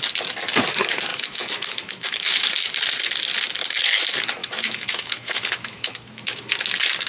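Foil trading-card booster pack wrapper crinkling and crackling as it is handled and opened by hand, in irregular bursts that are loudest about three and a half seconds in.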